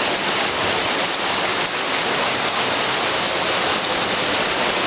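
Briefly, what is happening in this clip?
Small sea waves washing in over and around low shoreline rocks, a steady hiss of surf with no distinct breaks.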